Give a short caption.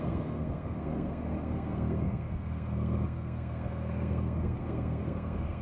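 Motorbike engine running under way.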